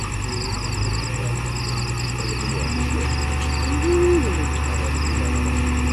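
Low, steady engine drone from heavy machinery, its pitch stepping slightly twice, under insects chirping in fast repeated pulses. A brief higher tone sounds about four seconds in.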